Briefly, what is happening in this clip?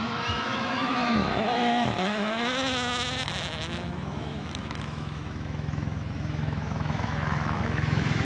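Rally cars at full speed on gravel stages: turbocharged four-cylinder engines revving up and down through quick gear changes.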